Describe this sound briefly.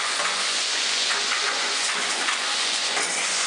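Makum four-lane shot glass filling machine running.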